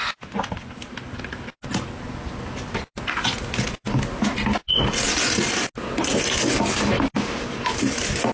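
Toilet-bowl cleaning in short cut-together clips: cleaning liquid and powder poured into the bowl water, and foam scrubbed around the bowl. Each clip stops abruptly. The loudest stretch is a hiss-like scrubbing noise a little past the middle.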